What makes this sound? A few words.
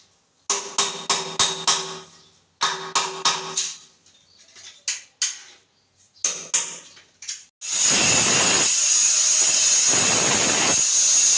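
hammer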